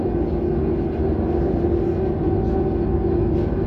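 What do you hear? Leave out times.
Trolza Megapolis trolleybus heard from inside the passenger cabin while driving: a steady hum from the electric drive with a held tone, over continuous road rumble.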